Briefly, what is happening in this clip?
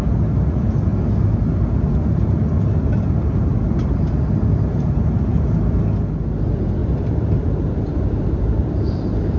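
Steady cabin noise of an Airbus A330 cruising at altitude: a constant drone of engines and airflow with a strong low hum. A few light clicks come through it.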